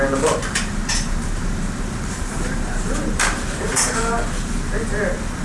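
Classroom room noise: a steady hum with faint, indistinct murmured voices and a few sharp taps or clicks, the loudest about three and a half seconds in.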